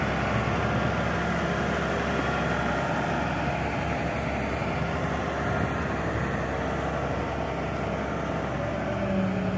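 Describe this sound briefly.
Hindustan wheel loader's diesel engine working under load as it scoops from a pile and lifts its bucket, its pitch shifting up and down with the throttle.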